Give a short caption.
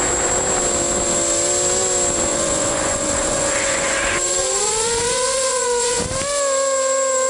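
Eachine Racer 250 FPV quadcopter's motors and propellers whining.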